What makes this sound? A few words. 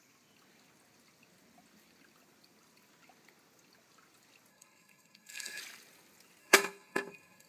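shishi-odoshi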